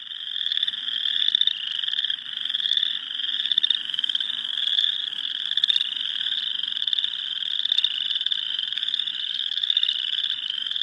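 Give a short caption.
Dense spring chorus of many small frogs calling at once, their pulsed trills overlapping without pause.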